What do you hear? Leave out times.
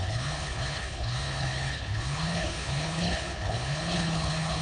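Two-stroke chainsaw cutting into a tree trunk, its engine revving high with the pitch repeatedly dipping and recovering as the chain bites into the wood.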